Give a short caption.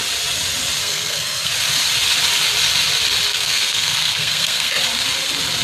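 Semolina (suji) and curd batter sizzling on a hot flat griddle (tawa).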